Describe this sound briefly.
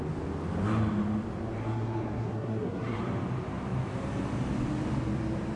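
Supercar engines, a McLaren's and several Ferraris', running as the cars pull away one after another at low speed, the engine note rising and falling with light throttle.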